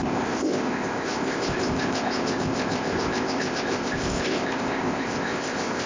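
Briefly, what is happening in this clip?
Colour pencil shading on paper: a steady rubbing of the pencil lead across the sheet.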